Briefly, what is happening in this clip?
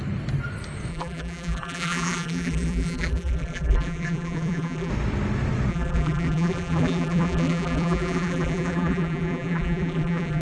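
Car driving along a city avenue, its engine and tyre noise steady as heard inside the cabin, with the engine note climbing slowly now and then as it pulls away.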